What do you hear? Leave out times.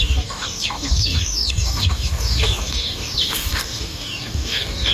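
Flock of native chickens feeding: many chicks peep continuously in short high notes, with hen clucks among them, over a low rumble.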